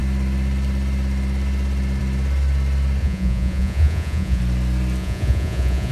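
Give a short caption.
Caterham Seven's engine idling steadily through its side exhaust.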